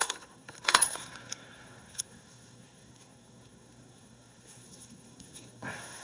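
Small metallic clicks and clinks from handling a Euro lock cylinder and its pin-retaining tool. There are a few in the first second or so and one more around two seconds, then a soft knock near the end.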